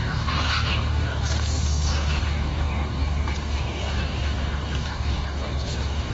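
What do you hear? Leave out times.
Waterfowl calling a few short, honk-like times, faint against a low steady rumble, with light bird chirping in between.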